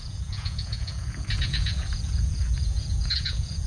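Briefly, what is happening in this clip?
Pond-side animal chorus of quick, high chirping trains over a low outdoor rumble.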